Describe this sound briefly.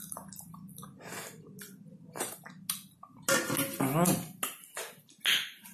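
Eating sounds from a man sipping from a large steel spoon: repeated sharp lip-smacking clicks and chewing.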